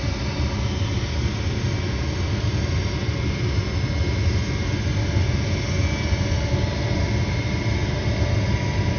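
Gas furnace draft inducer motor running steadily: an even hum with a low rumble and a few faint steady tones above it.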